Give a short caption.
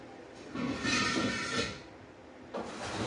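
Household things being slid and dragged about.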